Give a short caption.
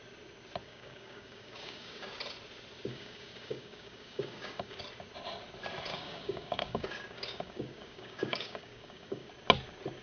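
Schoenhut clockwork living-picture automaton running.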